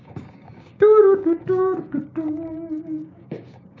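A man's voice humming a short tune of a few held, fairly high notes, with a soft click just after it ends.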